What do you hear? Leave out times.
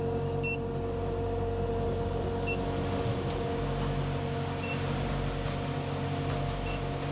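Ride-on miniature locomotive with hydraulic drive.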